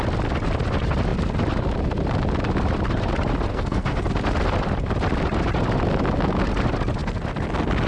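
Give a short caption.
Wind roaring over the microphone of a fishing boat under way across the lake, with the boat's motor and the rush of water mixed in beneath. A steady, loud, deep rumble that barely changes.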